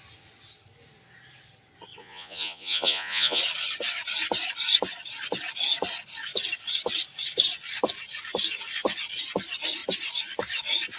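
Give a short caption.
Steel aruval blade being sharpened on a granite stone: quick rasping scrapes as the blade is stroked back and forth.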